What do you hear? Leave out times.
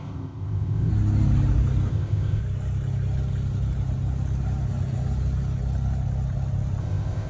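Sports car engines revving as cars pull away one after another.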